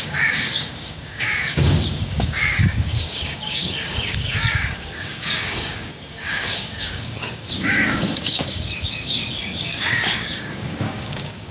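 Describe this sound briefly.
Crows cawing repeatedly.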